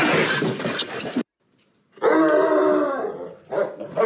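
A bloodhound calling: a drawn-out, wavering call of about a second and a half, followed by two short ones near the end. Before it, about the first second and a half is a loud noisy burst that cuts off suddenly.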